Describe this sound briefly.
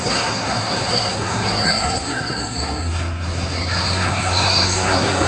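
ZoomLion crawler bulldozer at work pushing rock and gravel fill: its diesel engine runs steadily under load over the high squeal and rattle of the steel tracks.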